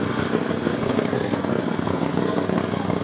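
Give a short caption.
Diesel pickup truck engines idling together in a line, a loud, steady rumble with a clattery edge.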